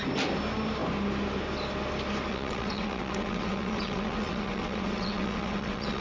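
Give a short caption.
Garbage truck engine running with a steady hum.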